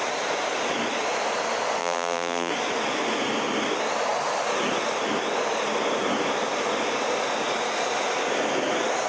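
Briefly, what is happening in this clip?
Steady rush of a CT-114 Tutor jet's single turbojet engine and airflow, heard inside the cockpit, with a high whine that wavers up and down over and over.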